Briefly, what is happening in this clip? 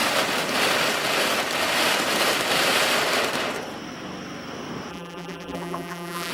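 Black Cat 7-inch fireworks fountains burning.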